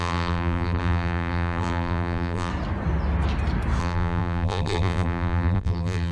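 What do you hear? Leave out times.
A pot of soup boiling steadily while a ladle stirs it.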